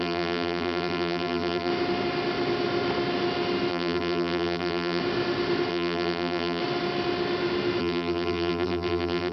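Steady electrical hum from a powered-up CNC lathe and its control, made of several steady tones over a faint hiss. One of the higher tones drops out about three-quarters of the way through.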